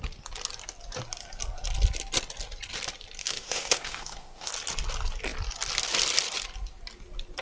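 Clear plastic bag crinkling and rustling in irregular bursts as hands work a benchtop oscilloscope out of it, with many small clicks and taps.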